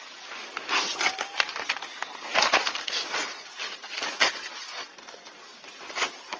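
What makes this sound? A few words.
dry leaves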